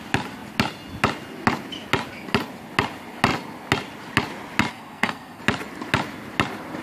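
Basketball being dribbled on an outdoor hard court: a steady rhythm of sharp bounces, a little over two a second.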